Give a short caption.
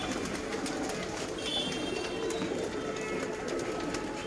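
A flock of fancy pigeons in a loft cooing together, a continuous chorus of many overlapping coos.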